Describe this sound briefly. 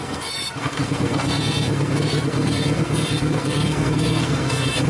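Motorcycle engine running under way.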